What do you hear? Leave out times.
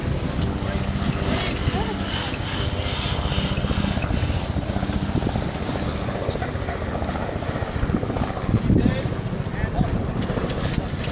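A motorboat's engine running steadily at low speed, with water moving along the hull.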